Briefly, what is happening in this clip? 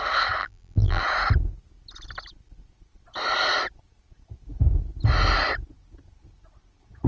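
Barn owls hissing.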